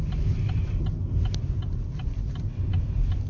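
Low rumble inside a Chevrolet Cruze's cabin as it creeps along at low speed, with a faint regular ticking about three times a second.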